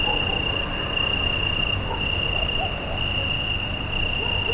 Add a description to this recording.
Paisagem sonora noturna na Barragem do Crrapatelo. Portugal Mapa Sonoro do Rio Douro. Night Soundscape at Carrapatelo. Portugal. Mapa Sonoro do rio Douro.